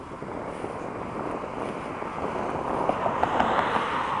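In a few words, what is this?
vehicle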